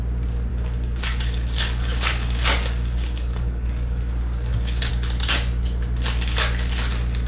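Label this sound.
foil wrapper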